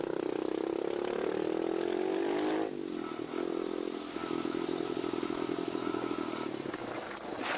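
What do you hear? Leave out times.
Small motorcycle engine running under way.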